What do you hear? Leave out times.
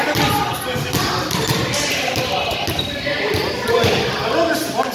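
Volleyball being played in an echoing gym: thuds of the ball being struck and bouncing on the wooden floor, sharp knocks and squeaks throughout, and indistinct voices of the players.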